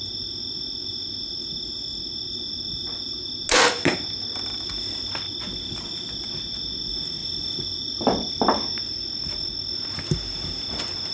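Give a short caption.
A bow shot.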